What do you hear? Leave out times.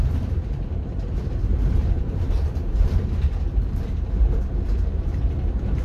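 City bus in motion, heard from inside the cabin: a steady low engine and road rumble with a few brief rattles and knocks.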